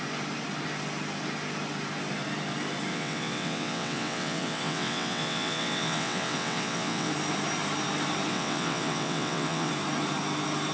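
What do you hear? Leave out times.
Bosch WFF2000 washing machine spinning up for its final spin.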